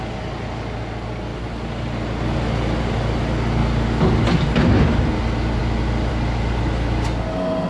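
Steady low hum of a Polestar 1 on a roller test rig, growing slowly louder, with a sudden whoosh and thump about four and a half seconds in.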